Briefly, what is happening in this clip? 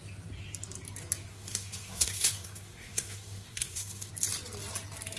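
Hands peeling the dry, papery skin off a red onion: irregular sharp crackles and tearing rustles.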